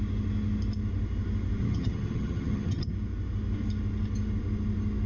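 Loud, steady drone of ship's engine-room machinery, with a strong constant low hum and a few light clicks.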